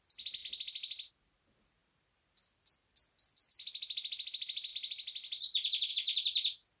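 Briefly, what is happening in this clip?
Domestic canary singing.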